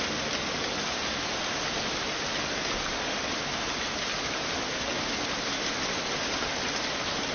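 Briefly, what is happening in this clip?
Heavy rain falling steadily, a dense even hiss of rain on surfaces.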